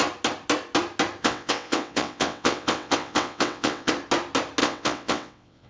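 Body hammer tapping rapidly on the sheet-steel front fender of a 1966 Plymouth Belvedere with a dolly held behind the panel, about four even taps a second, stopping near the end. This is off-dolly work, tapping beside the dolly to raise a low spot by a welded seam.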